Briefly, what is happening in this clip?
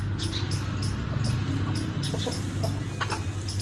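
Domestic chickens, a rooster and hens, clucking softly while foraging, with many small sharp clicks throughout.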